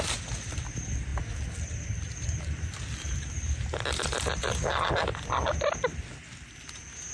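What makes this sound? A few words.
footsteps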